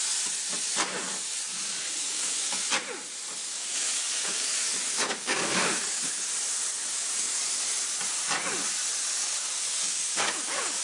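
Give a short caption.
Compressed air hissing steadily from a pneumatic air tool on a shop air hose, with a few brief knocks.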